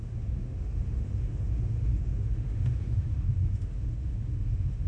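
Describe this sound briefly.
Steady low rumble of a truck driving, heard from inside its cab.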